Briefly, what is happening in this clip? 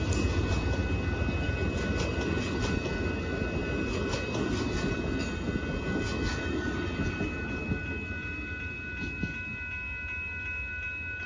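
Amtrak passenger train with bilevel Superliner cars passing over a grade crossing.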